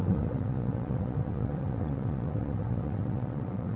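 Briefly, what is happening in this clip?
Steady road noise of a car driving, with tyre and engine noise heard from inside the cabin.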